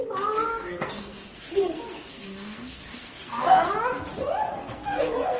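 Fast, repeated rubbing or scraping noise, with wordless voice sounds that slide up and down in pitch, the loudest about three and a half seconds in.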